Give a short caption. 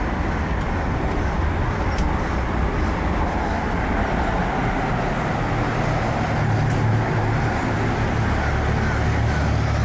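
Steady road traffic noise from a street below.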